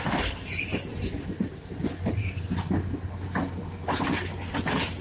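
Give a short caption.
Steel wheels of slow-rolling passenger cars clacking over a rail joint.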